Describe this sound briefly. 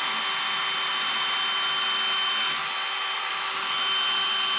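DeWalt cordless drill with a long bit boring through cement-board siding into a thick wooden wall.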